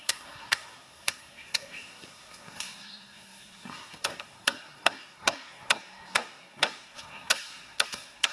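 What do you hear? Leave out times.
A hatchet striking the top of an upright bamboo pole again and again, driving it into the ground as a stake.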